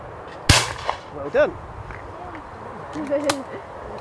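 A single shotgun shot, sharp and loud, with a short ringing tail, about a second in.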